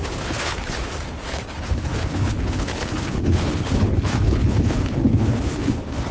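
Wind buffeting the microphone: a steady rushing noise with a low rumble.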